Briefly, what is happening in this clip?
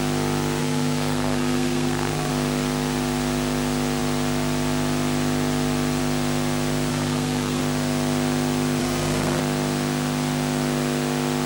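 Steady electrical hum with many constant tones over a soft hiss, unchanging throughout: the background noise of a transfer of silent ciné film, with no sound from the scene itself.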